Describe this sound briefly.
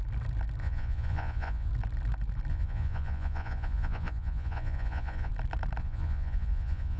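Wind buffeting a handlebar-mounted GoPro's microphone while riding a cyclocross bike, a heavy steady rumble over tyre and road noise.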